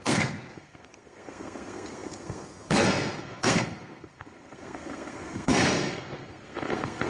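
An 18-shot fireworks cake firing aerial shells that burst overhead: sharp bangs at uneven gaps, four in all with another right at the end, each echoing, with a low hiss between them.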